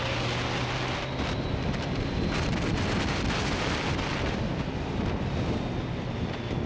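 BMW K1200S inline-four motorcycle engine running steadily at cruising speed, mixed with wind noise on the microphone that swells to its loudest about two seconds in.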